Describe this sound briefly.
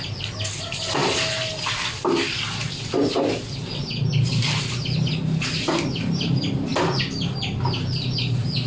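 Hand-washing clothes in plastic tubs.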